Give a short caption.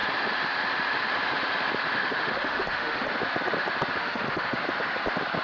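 Biplane in flight: its engine running steadily under loud rushing slipstream, heard from a camera on the top wing.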